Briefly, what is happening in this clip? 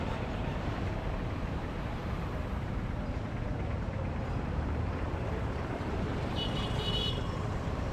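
Car driving through city traffic: steady road and engine noise.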